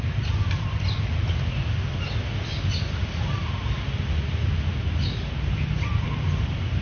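Outdoor ambience: a steady low rumble with faint bird chirps now and then, and a few soft clicks.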